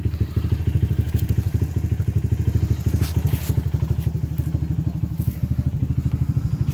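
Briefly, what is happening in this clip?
2003 Honda TRX250EX Sportrax quad's single-cylinder four-stroke engine idling steadily, running well on fresh gas and a new NGK spark plug.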